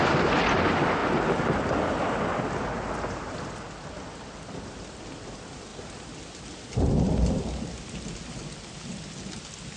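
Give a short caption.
Thunderstorm.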